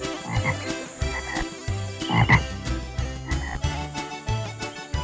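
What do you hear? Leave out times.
Frog croaks repeating in a steady low rhythm.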